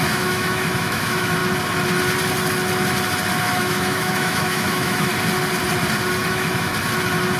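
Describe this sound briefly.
Diesel engines of silage-harvest machinery running steadily, with a continuous whine.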